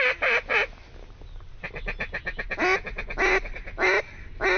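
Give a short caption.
Hand-blown waterfowl call sounding in four loud runs of rapid calls, the third a faster chatter, used to draw incoming ducks.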